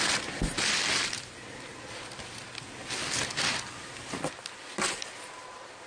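Soft rustling of clothes and tissue paper being handled in a cardboard box: a few short rustles, with a light tap about two-thirds of half a second in and another about four and a half seconds in.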